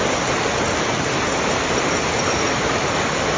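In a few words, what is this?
river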